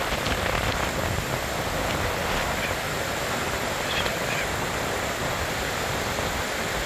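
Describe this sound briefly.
Gullfoss, a large two-tier glacial-river waterfall, rushing steadily with heavy, even white-water noise.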